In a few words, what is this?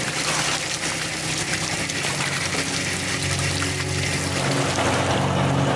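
water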